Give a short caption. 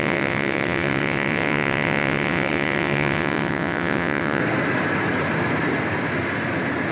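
Preet combine harvester running under load while cutting wheat: a steady, loud mix of engine and the header's and threshing machinery's noise, heard from the open operator's seat.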